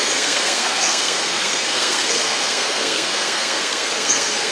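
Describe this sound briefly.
Steady outdoor background hiss.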